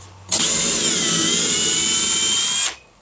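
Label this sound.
power tool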